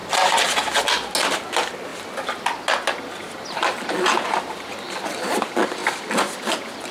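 Gear being packed into a fabric backpack (a Mil-Tec small assault pack) by hand: irregular clicks, knocks and fabric rustles as items go in. The clicks come thickest about half a second to a second in, then sparser.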